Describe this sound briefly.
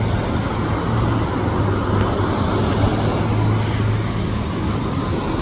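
City buses and street traffic running and passing.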